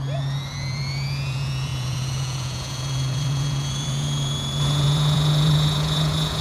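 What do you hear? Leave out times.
Align T-Rex 450 XL electric RC helicopter spooling up on the ground.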